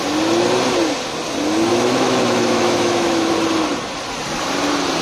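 Off-road SUV's engine revved while it pushes through deep mud: the engine note rises and falls three times, briefly about a second in, longest through the middle, and briefly near the end, over a steady rushing noise.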